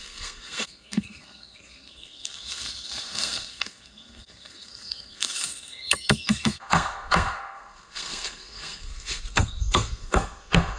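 Hand tools striking wood: a quick run of about eight sharp knocks about five and a half seconds in, then five more, more widely spaced, near the end, with rustling and scraping before them.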